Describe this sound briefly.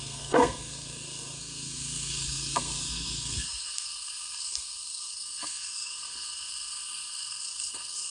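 Wood struck hard with a heavy tool.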